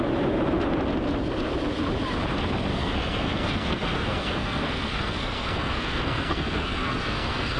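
Passenger train carriage running along the track: a steady, loud rush of wheel-on-rail noise and wind. A thin high whine comes in near the end.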